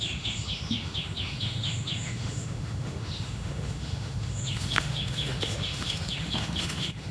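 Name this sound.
rooster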